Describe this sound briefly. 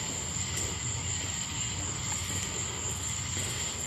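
Night chorus of crickets: a steady, unbroken high-pitched trill, with fainter insect buzzing beneath it.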